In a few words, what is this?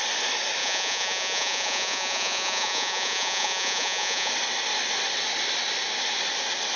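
hair dryer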